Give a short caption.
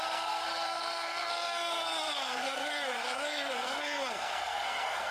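A football commentator's drawn-out goal shout in Spanish.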